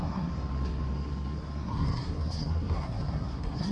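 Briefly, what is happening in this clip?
Cabin noise aboard a MAZ 105 articulated city bus on the move.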